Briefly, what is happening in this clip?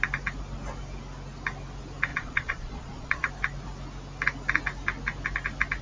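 Typing on a computer keyboard: runs of quick keystrokes with short pauses between them, over a faint steady low hum.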